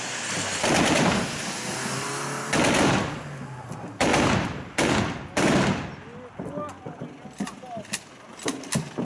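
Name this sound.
machine gun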